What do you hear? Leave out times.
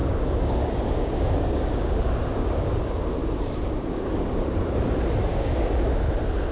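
Loud, steady roar of wind buffeting the microphone together with breaking ocean surf on an open beach.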